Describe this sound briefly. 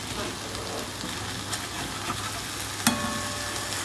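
Food frying in hot oil in a pan.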